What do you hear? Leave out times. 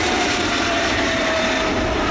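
Boeing 777F freighter's twin GE90 turbofans at takeoff power as it passes and moves away.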